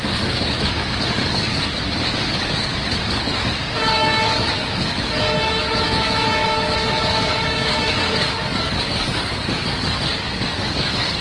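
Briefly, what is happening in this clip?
Freight train passing.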